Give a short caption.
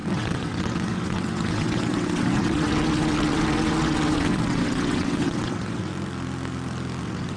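Two OS Max FS40 Surpass four-stroke glow engines on a twin-engine model plane running with their propellers turning.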